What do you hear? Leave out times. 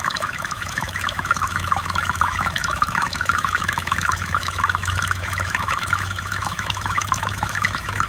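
Shallow stream trickling over stones: a steady babble of many small, quick splashes and gurgles.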